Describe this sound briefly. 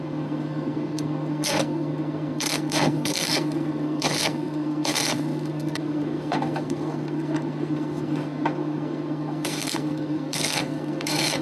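Stick welding.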